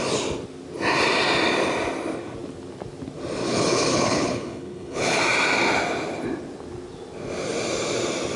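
A woman breathing slowly and deeply while holding a yoga forward fold. There are about six long, soft in- and out-breaths, each lasting a second or so with short pauses between.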